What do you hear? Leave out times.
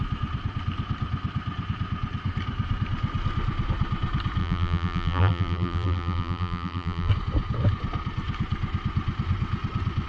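The engine of an outrigger fishing boat running steadily at trolling speed, its fast, even firing pulse unchanging throughout.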